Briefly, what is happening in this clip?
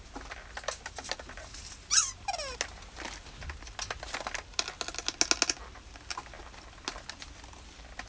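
Cardboard box being handled and turned over by hand: scattered rubbing, scraping and tapping on the cardboard.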